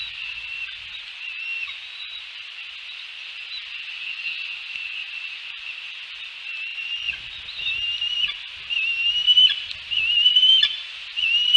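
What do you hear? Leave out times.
Bald eagles calling.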